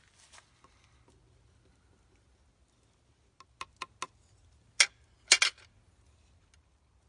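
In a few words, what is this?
pouring liquid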